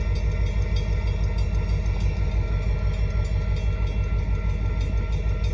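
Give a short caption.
Union Pacific freight train of hopper cars rolling through a grade crossing: a steady, heavy rumble of wheels on rail with a fine, even run of clicks.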